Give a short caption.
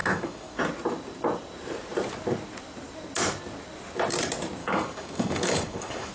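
Work on a small plastic boat's deck and aluminium frame.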